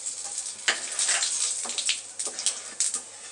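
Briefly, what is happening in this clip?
Cumin seeds sizzling and crackling in hot oil as a tempering (jeera phoron), with many sharp pops, while a wooden spatula stirs them in the kadai.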